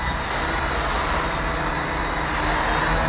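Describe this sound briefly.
Small quadcopter drone's propeller motors running while it moves across the water surface, their hum shifting up and down in pitch in steps as the throttle changes.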